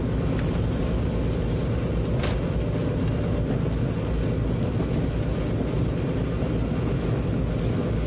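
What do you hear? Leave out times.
Steady low drone and rumble of a train running along the track, heard from inside the locomotive's driver's cab.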